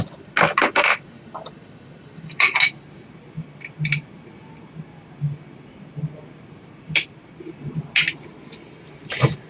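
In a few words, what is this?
earbuds handling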